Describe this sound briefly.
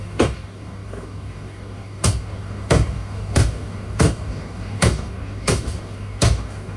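Cleaver chopping on a wooden block, about a dozen sharp chops at uneven intervals.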